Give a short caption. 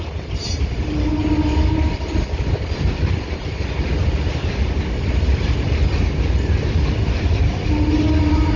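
Approaching MEMU (mainline electric multiple unit) train: a steady low rumble, with its horn sounding five long blasts.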